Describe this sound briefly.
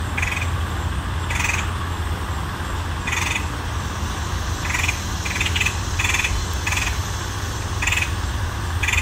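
Backyard birds giving short calls at irregular intervals, sometimes two or three in quick succession, over a steady low hum.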